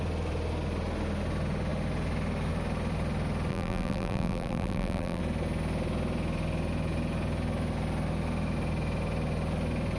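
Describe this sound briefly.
A small motorboat's engine running steadily under way, a constant low drone with water rushing along the hull.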